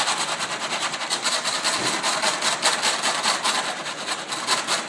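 Wire whisk beating egg and milk into an egg wash in a disposable aluminium foil pan: fast, even strokes clattering and scraping against the foil, about six a second.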